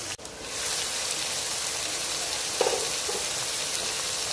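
Mutton and cauliflower sizzling gently in a pan over a medium-low flame: a soft, steady hiss, with a brief dropout just after the start and a couple of faint clicks about three seconds in.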